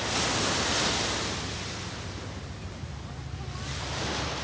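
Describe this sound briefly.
Small surf breaking and washing up on a sandy beach.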